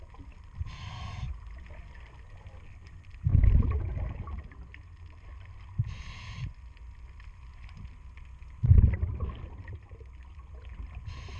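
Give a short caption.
A diver breathing through a regulator underwater.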